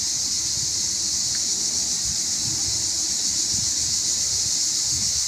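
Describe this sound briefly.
Steady high-pitched buzzing of insects, unchanging in pitch and level.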